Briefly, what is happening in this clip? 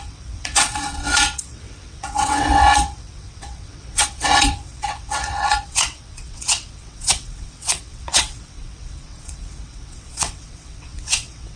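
Metal part of an antique crepe iron being sanded by hand with abrasive paper.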